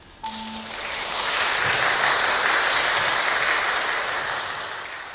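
Audience applauding at the end of a piece: the clapping breaks out suddenly about half a second in, swells, holds, then fades away near the end.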